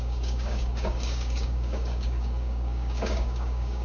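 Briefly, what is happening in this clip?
Soft rustling and a few light taps as gloved hands press raw meatloaf mixture down into a plastic-lined slow cooker, over a steady low hum.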